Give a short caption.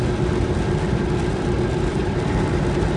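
Steady in-cab drone of a vehicle cruising on a wet highway: a constant engine hum under tyre and road noise, with no change in pace.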